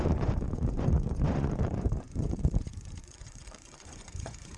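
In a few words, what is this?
wind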